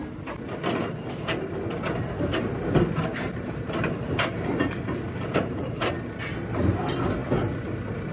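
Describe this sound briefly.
Pillar drill's twist bit cutting holes in a mild-steel truck wheel rim plate: a steady high squeal under irregular metallic clatter and scraping.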